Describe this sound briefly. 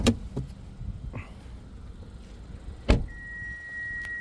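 Car door of a Hyundai Kona being handled.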